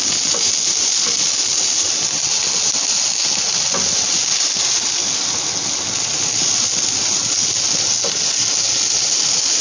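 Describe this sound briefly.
Chicken drumsticks sizzling on the grates of a gas grill, a steady high hiss of fat and juices cooking.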